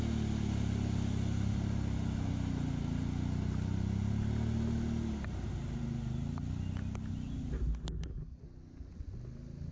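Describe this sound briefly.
ATV engine revving hard, its pitch rising and falling again and again as the throttle is worked.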